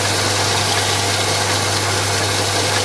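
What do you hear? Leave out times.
Combination belt and disc sander running steadily, its motor humming under the hiss of the abrasive belt as a piece of spalted birch is held against it and sanded.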